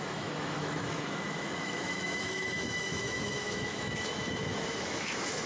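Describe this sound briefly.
A Southern Electrostar electric multiple unit moving along the platform, its traction motors whining and rising slowly in pitch as it picks up speed, over a steady high-pitched whine and a few wheel clicks.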